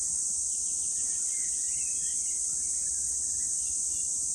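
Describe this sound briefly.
Steady high-pitched insect chorus in summer woodland.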